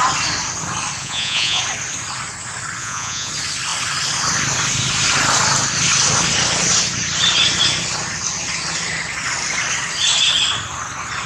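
Outdoor forest ambience: a steady hiss of wild sound with a few short, higher chirps and a louder swell near the end.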